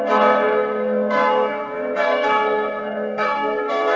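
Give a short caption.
Sampled church bells in a bell-ringing simulator, several bells swinging together in a full peal.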